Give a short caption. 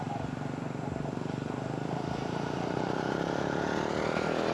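Suzuki Smash underbone motorcycles, small single-cylinder four-strokes, run hard down the highway and pass close by. Their engine note climbs as they approach at speed and drops as they go past.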